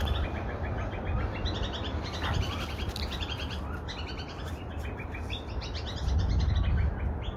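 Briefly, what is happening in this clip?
Birds calling.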